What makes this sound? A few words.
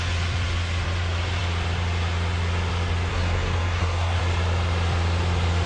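tractor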